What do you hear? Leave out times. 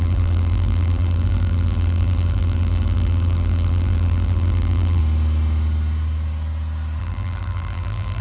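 Ferrari 308 GTSi's fuel-injected V8 idling steadily while still warming up from a cold start, the exhaust loud at the twin tailpipes.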